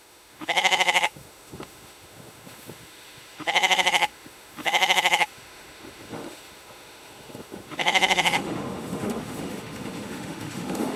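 Domestic goats bleating: five loud, quavering calls, each about half a second long, spaced one to three seconds apart.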